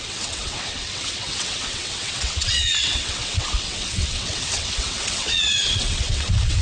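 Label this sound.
bird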